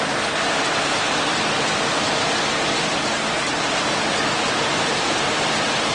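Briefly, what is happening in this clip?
A steady, even rushing hiss with no pitch or rhythm to it, holding at one level throughout.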